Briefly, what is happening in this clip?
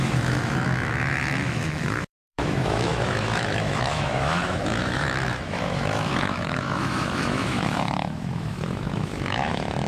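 Motocross bikes of the 250–450 cc class racing on a dirt track, their engines revving up and down as riders accelerate, climb and shift.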